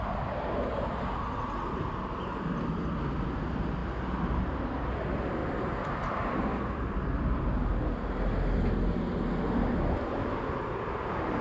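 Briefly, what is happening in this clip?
City road traffic: cars and other vehicles passing one after another over a steady low rumble.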